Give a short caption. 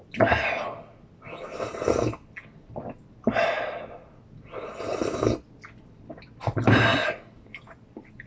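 Slurping sips from a small bowl held at the lips.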